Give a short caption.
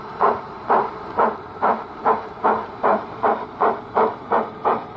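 Steam locomotive exhaust chuffs from a Bachmann 9F model's Wheeltappers DCC sound decoder, played through its tender speaker, over a faint steady hiss.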